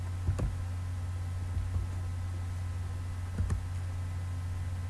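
A few scattered clicks of a computer keyboard and mouse, some in quick pairs, over a steady low hum.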